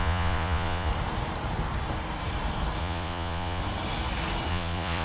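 Autel Evo Lite+ quadcopter drone's propellers buzzing steadily as it flies in auto-tracking mode, with wind rumbling on the microphone.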